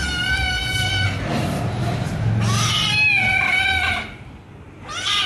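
Tabby kitten meowing three times, the middle meow the longest and loudest: the repeated call of a kitten left alone and looking for company.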